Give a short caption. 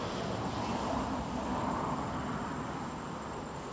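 A motor vehicle passing by.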